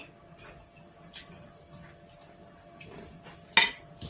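Metal forks clinking and scraping on plates of fried potatoes, a few faint clicks with one louder clink about three and a half seconds in.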